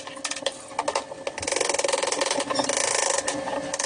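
Kitchen knife chopping cabbage on a wooden cutting board: a few scattered taps, then fast runs of chopping strokes from about one and a half seconds in.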